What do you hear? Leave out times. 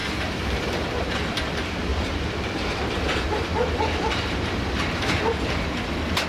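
Railway freight wagons rolling along the track: a steady rumble with wheels clattering over rail joints, and now and then a brief wheel squeal.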